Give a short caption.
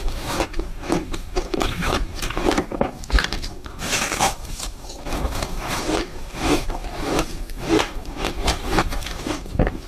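Biting into and chewing frozen ice foam coated in passion fruit pulp: dense, irregular crunching of the ice between the teeth.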